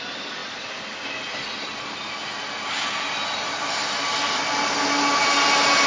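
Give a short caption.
Double-stack intermodal freight train rolling past, steel wheels on rail with some high wheel squeal.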